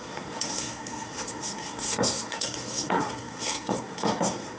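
Stainless-steel pineapple corer-slicer being twisted down through a whole pineapple: crunching, scraping fruit with scattered sharp clicks and knocks, busier and louder from about halfway through.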